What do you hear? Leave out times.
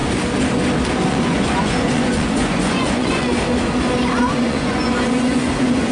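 Loaded autorack freight cars of a CSX train rolling past at close range: a loud, steady rumble of steel wheels on rail with a constant hum underneath.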